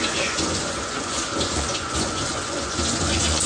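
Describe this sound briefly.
Fish soup bubbling in a stockpot and chopped tomatoes sizzling in a frying pan on the hob: a steady crackle of many small pops.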